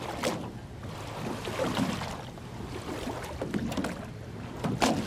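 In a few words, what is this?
lake waves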